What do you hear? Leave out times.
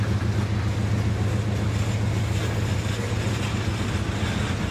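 Freight cars rolling past, steel wheels clacking over rail joints.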